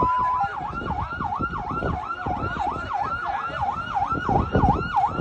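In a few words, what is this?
siren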